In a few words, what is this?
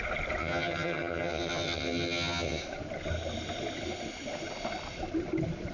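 underwater water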